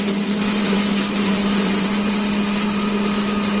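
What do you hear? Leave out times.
Electric blender motor running steadily at full speed, grinding ginger, garlic, green chillies, tomato and turmeric into a wet paste.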